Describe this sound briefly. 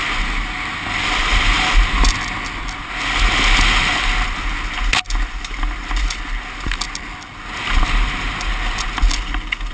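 Helmet-camera ride audio on an NS Bikes Snabb downhill mountain bike: a steady rushing noise of wind and tyres rolling over wet rock and dirt, surging with the terrain, broken by a few sharp knocks as the bike hits rocks and edges.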